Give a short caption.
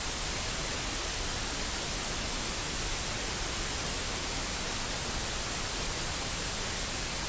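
Steady white noise: an even hiss that does not change.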